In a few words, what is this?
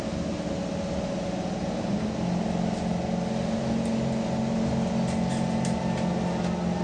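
subway train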